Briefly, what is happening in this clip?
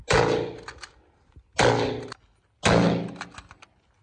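Rifle shots from several rifles fired in turn, among them a bolt-action M38 Carcano and AR-15-type carbines.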